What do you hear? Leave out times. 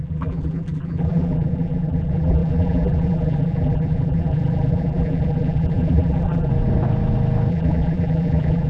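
Farm tractor engine running with its front loader raised.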